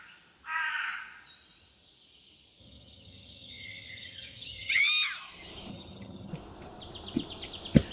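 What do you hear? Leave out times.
Birds singing and chirping in a dawn chorus.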